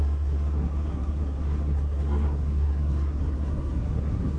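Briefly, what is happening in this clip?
Steady low rumble inside a city bus cabin from the bus's engine running.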